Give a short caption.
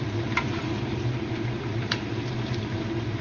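Chicken pieces deep-frying in a pan of hot oil: a steady sizzle and bubbling with a low hum underneath, and a few sharp clicks of the metal spatula against the pan.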